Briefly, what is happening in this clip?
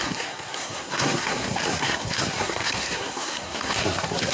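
A steel spading fork twisting in and out of loose, compost-dressed garden soil: irregular crunching, scraping and knocking of the tines through the clods, working the compost into the top few inches of the bed.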